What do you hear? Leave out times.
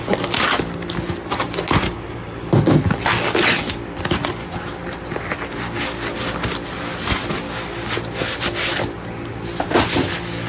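A parcel being torn open by hand.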